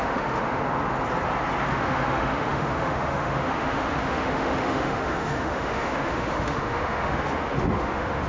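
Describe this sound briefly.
Steady outdoor traffic noise.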